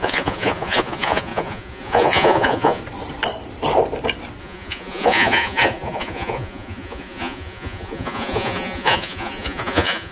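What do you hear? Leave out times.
Irregular light metallic clicks and clinks as a metal lathe's chuck is turned by hand, driving a tap held in the tailstock drill chuck into a small steel part to cut its thread. The lathe's motor is not running.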